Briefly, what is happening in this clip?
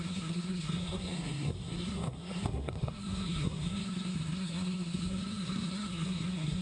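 Multirotor drone's electric motors and propellers humming steadily while it hovers in GPS hold against strong wind. The pitch wavers slightly as the motors work to hold position.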